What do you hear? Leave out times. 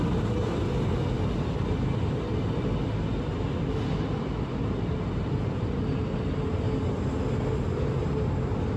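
Los Angeles Metro Red Line subway train (Breda A650 cars) pulling out of the platform: continuous rail running noise with a steady whine.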